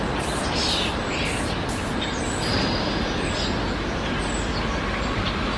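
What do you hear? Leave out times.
Steady outdoor background noise with a few short bird chirps scattered through it.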